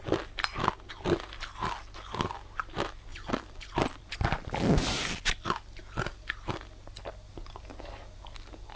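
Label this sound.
ice chewing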